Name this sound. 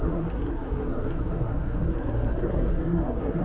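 motor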